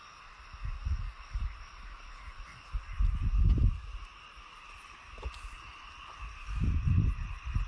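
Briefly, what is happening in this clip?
A steady chorus of small calling animals holds two unchanging pitches throughout.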